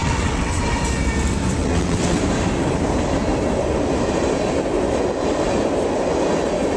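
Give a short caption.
Freight train passing close by. It opens with a short multi-tone blast of the locomotive horn.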